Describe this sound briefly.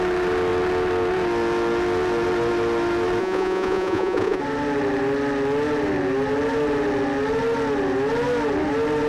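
Diatone 180 racing quadcopter's brushless motors and propellers whining, heard from its onboard camera.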